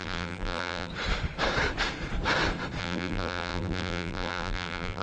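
A runner's heavy, quick, rhythmic panting breaths close to the microphone while running, over a steady low rumble.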